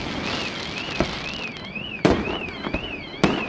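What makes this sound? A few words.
fireworks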